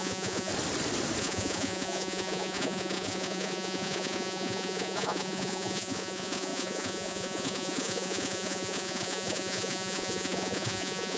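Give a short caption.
Whitewater rapids of a fast mountain river rushing over boulders: a steady, unbroken rush of water, with a few faint clicks.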